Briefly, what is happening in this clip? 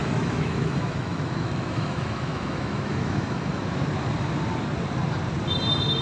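Steady rumble of dense, slow motorbike traffic with buses among it, many small engines running together.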